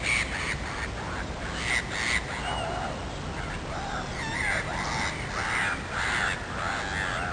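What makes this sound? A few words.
gull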